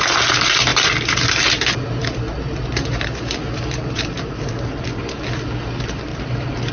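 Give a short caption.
Food being shaken out of a plastic packet into a glass bowl.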